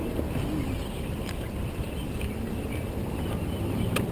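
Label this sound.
boat engine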